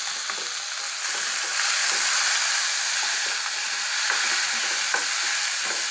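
Peanuts and soaked urad dal sizzling in hot oil in a metal pan, stirred with a wooden spatula: a steady frying hiss with scattered light taps and scrapes of the spatula against the pan.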